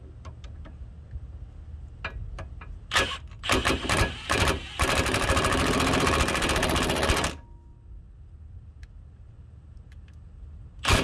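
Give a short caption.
Impact wrench on its lowest setting hammering the CV axle nut down onto a new hub bearing. It gives a few short bursts.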